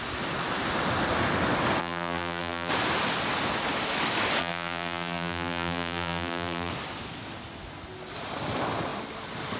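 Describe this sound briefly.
Small waves breaking and washing up a sandy beach. The surf swells and eases in turns.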